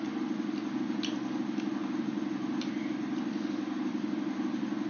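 A steady low hum like a motor running, with a couple of faint short clicks.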